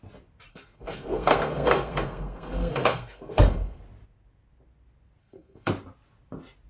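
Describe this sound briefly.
Metal tire-changing tools clinking and clanking as they are taken off the wheel hub and handled: a scatter of sharp clinks.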